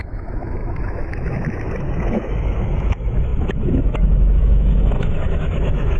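Car tyre rolling over wet asphalt and crushing water balloons, with water splashing and a few sharp cracks. A deep rumble grows heavier a little past halfway.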